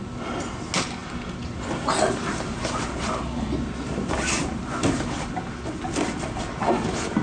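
Taekwondo uniform (dobok) swishing and snapping with the strikes and turns of a form, in short soft bursts, with one sharp crack about a second in.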